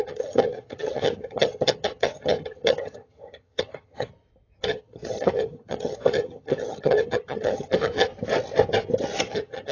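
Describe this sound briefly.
Hand tool scraping and clicking on metal in rapid strokes, in runs broken by a few short pauses: work on a worn blade bolt and nut of a zero-turn mower's cutting deck.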